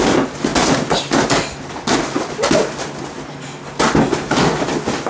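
Oversized toy boxing gloves smacking as punches land, a rapid string of sharp hits in bursts with a short lull in the middle.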